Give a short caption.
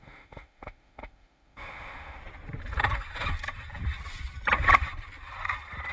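Snowboard sliding and scraping over snow. A few faint clicks come first.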